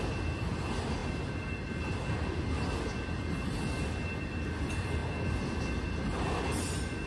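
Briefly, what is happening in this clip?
Autorack freight cars rolling past: a steady rumble of steel wheels on the rails with faint, regular clicking over the rail joints, and a thin, steady high whine.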